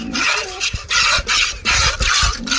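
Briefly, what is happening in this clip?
Cow being milked by hand into a plastic bucket.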